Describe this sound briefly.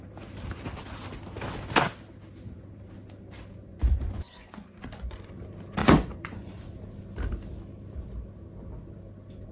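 Kitchen handling sounds: irregular knocks, clicks and clatter of cookware and utensils being moved and set down during cooking, over a steady low hum.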